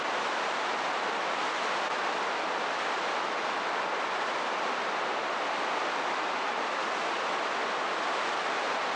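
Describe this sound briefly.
Steady rush of whitewater: a rocky stream running fast over rapids.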